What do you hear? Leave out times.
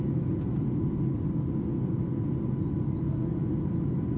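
Steady cabin noise of a Boeing 737 MAX 8 in flight: the deep rush of its CFM LEAP-1B engines and the airflow, with a faint steady whine on top.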